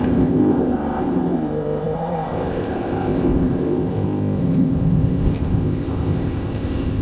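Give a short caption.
Lamborghini Gallardo Super Trofeo's V10 engine heard from inside the cabin, rumbling at low revs.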